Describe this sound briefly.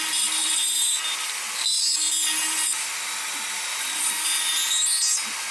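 Hobby CNC router spindle running an end mill through hardwood, with a steady whine and cutting noise.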